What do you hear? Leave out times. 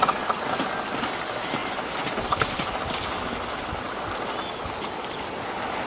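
Horse's hoofbeats on a dirt arena as it canters under a rider.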